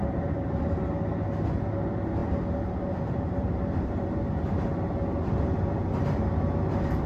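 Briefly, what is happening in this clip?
Inside a Hisatsu Orange Railway diesel railcar on the move: steady engine and running noise with a held mid tone and faint clicks from the rails.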